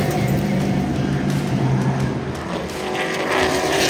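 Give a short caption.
Pro late model race cars' V8 engines running at speed on the track during practice.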